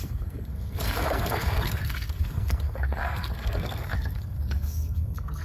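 Paddle strokes in pond water from a small plastic boat: the blade dips and sloshes about every two seconds, over a steady low rumble.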